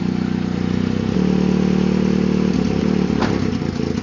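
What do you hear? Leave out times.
1989 Honda CRX Si's 1.6-litre four-cylinder engine running as the car pulls in.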